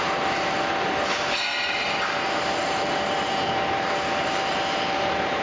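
CNC angle-steel punching line running: steady machine noise with a high steady whine. About one and a half seconds in comes a sharp metallic clang whose ring dies away within about half a second.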